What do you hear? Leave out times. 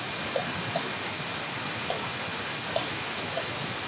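Computer mouse button clicks, six short sharp ones at irregular spacing, over a faint steady hiss.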